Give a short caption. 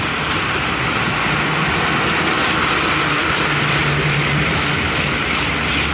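HO scale model train running on the layout track.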